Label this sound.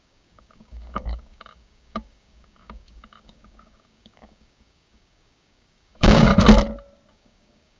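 shotgun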